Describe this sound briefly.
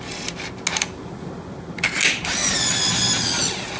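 Olympus Mju Zoom Wide 80 compact 35mm film camera being handled.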